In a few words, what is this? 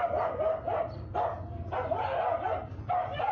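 dog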